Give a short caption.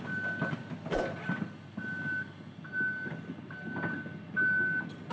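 Tracked excavator's diesel engine running as the machine travels.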